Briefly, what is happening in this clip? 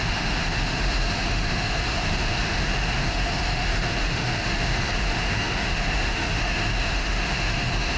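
Motorcycle running at a steady cruise, its engine note unchanging under a heavy rush of wind noise on the microphone.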